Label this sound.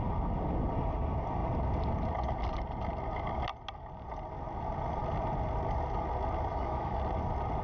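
wind noise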